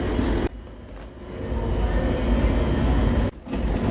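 Steady low rumble with a hiss above it. It drops away suddenly about two-thirds of a second in and builds back up slowly, then cuts out again briefly near the end.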